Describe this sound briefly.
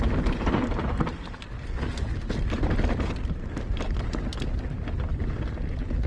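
Mountain bike riding down a rocky trail: a steady noisy rush of tyres over dirt and rock, with frequent sharp clicks and rattles from the bike.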